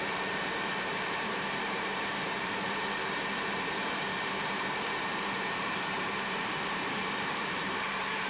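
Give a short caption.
Metal lathe running under power feed, turning a steel shaft with an insert cutting tool: a steady machine hum and whine with the hiss of the cut.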